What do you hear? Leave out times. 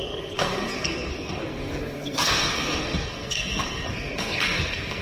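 Badminton rackets striking a shuttlecock during a doubles rally.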